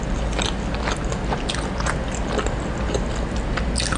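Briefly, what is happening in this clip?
Close-up chewing of soft, sticky toasted mochi, with many small wet mouth clicks and smacks. A steady low hum runs underneath.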